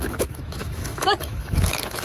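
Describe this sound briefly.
Handling noises: crinkling, crackling and rustling of a plastic water bottle and a backpack, with scattered small clicks.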